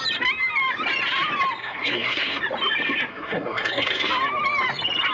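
A flock of gulls calling, many wavering cries overlapping without a break.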